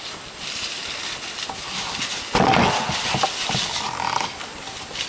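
PVC pipe and fittings being handled and pushed together, with small plastic clicks and one loud clattering knock about two and a half seconds in.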